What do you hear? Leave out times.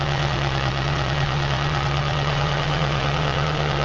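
Rush Super petrol engine on a test stand running at a steady idle, with an open exhaust silencer and a fan. It is being test-run after a water pump repair. The sound is an even hum with no revving or misses.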